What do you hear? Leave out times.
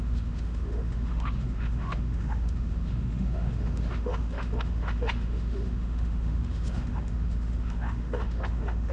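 Quail pecking at seed on concrete: bursts of quick, light ticks that come and go over a steady low hum.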